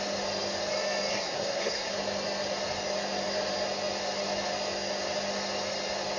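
Steady electrical hum with an even hiss, from a 12 V power inverter and its bench power supply running a light load of about 26 W.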